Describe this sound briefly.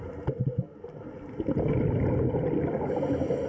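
Underwater sound of a scuba diver's breathing: low gurgling rumbles of exhaled bubbles.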